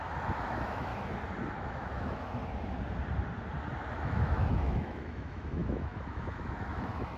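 Road traffic passing close by, with a car going by about halfway through, and wind buffeting the microphone.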